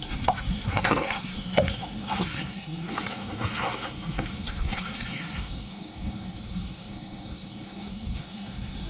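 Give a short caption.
Kayak paddle strokes.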